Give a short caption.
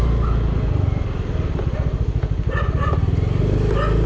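Vehicle engine running at low speed.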